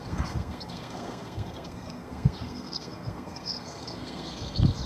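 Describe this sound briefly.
Songbirds singing in the background, with repeated phrases and rapid trills. A few dull, irregular knocks come from a male great spotted woodpecker chiselling wood inside its nest hole.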